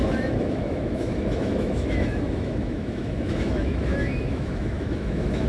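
Multilevel autorack freight cars rolling past close by: a steady loud rumble of steel wheels on rail, with scattered clicks from the wheels over the rail joints.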